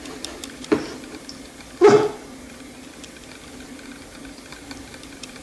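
A young dog barking up for attention: a softer short bark about a second in, then one loud, sharp bark about a second later.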